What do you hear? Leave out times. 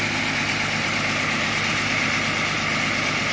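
Truck engine of a truck-mounted hydraulic knuckle-boom crane running steadily while the crane lifts a steel lattice pole.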